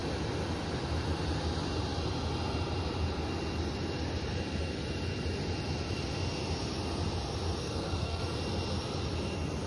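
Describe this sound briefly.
Aircraft engines running on an airport apron.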